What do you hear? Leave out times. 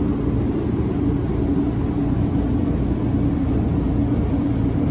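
United Coolair commercial HVAC unit running: a steady machine rumble with a constant hum.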